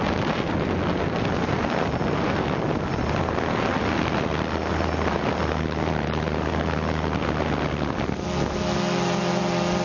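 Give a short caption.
Wind rushing over the microphone of a camera mounted on a small remote-controlled aircraft, over the steady hum of its motors and propellers.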